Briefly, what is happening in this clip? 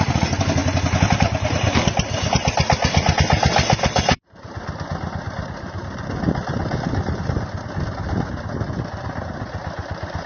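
Small farm tractor's single-cylinder diesel engine chugging with a fast, even beat as it hauls a heavily loaded trailer up a steep rocky slope.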